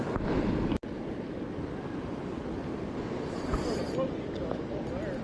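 Steady rush of river water, loud and continuous, with faint voices in the background and a brief sudden gap about half a second in.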